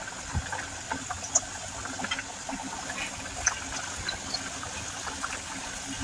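Kachoris deep-frying in hot oil: a faint, steady sizzle with scattered small crackles and pops.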